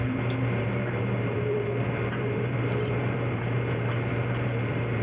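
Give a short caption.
A steady, loud drone: a constant low hum under a dense, even noise, with no breaks or changes.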